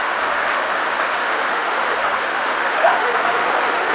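Heavy rain falling steadily on a street and surrounding surfaces, an even hiss that keeps the same level throughout.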